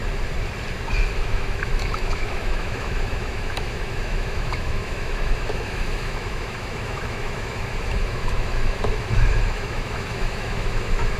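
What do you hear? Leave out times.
Water lapping and trickling around a paddled board on a calm river, with scattered small drips and splashes from the paddle over a steady low rumble and hiss.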